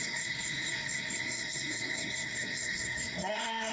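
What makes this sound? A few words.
sheep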